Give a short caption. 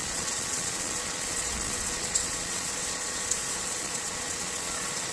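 Heavy rain pouring onto a tiled rooftop and a shade net, a steady hiss with a few scattered drop ticks. Underneath runs a steady machine hum of several held tones.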